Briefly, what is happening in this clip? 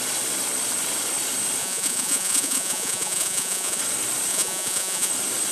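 Airbus helicopter running on the ground with its rotors turning: a steady turbine whine over rotor and engine noise.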